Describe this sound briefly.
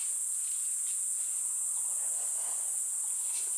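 Steady, high-pitched drone of a chorus of insects, unbroken throughout, with a few faint ticks.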